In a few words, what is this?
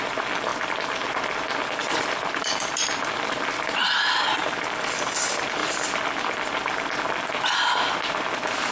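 slurping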